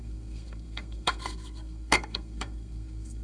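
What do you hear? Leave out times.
Sparse handling sounds of slime being worked in a tray, over a steady low hum: a few sharp clicks and taps.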